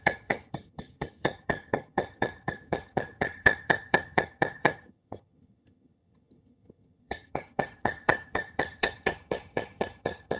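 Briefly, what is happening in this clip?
A metal-headed hammer rapidly tapping a brass wire bangle against a wooden mandrel, forming its curve.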